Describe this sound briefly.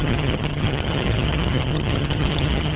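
Heavy wind buffeting the microphone from a moving steam railway train's carriage window, over the steady rumble of the coaches running along the track.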